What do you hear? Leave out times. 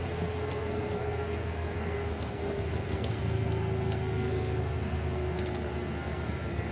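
Interior running noise of a moving bus: a steady drone with a faint whine that drifts slightly in pitch, a low rumble that swells and eases off, and a few brief rattles.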